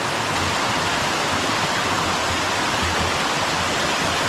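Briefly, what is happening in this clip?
Mountain stream rushing over stones in a steady, even wash of water noise.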